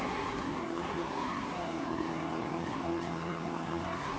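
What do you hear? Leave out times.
Polaris RZR side-by-side's engine running at steady high revs while stuck deep in mud, its wheels churning; the pitch dips and wavers briefly now and then.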